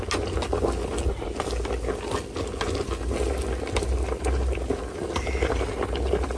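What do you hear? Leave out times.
Pot of beans and maize boiling faintly over a wood fire while a wooden spoon stirs it, with a haze of small crackles and ticks.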